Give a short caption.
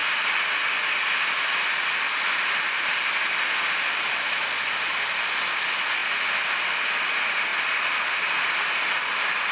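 Boeing 737-800's CFM56-7B jet engines running at idle: a steady high whine over a rushing hiss, unchanging in level.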